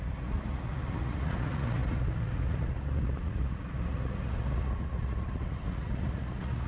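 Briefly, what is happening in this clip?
Yamaha MT-03's parallel-twin engine running on the road, its pitch falling in several long glides as the bike slows down, with a steady rush of wind and road noise.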